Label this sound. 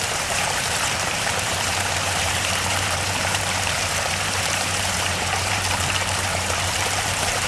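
stream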